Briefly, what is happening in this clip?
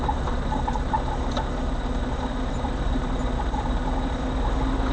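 Car interior noise recorded by a dashcam while driving: steady engine hum and tyre rumble on the road, with scattered short squeaks and rattles from the cabin.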